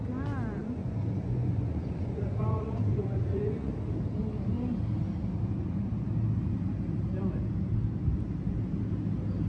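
Steady outdoor ambience: a low rumble and hiss throughout, with a few faint, distant voices now and then.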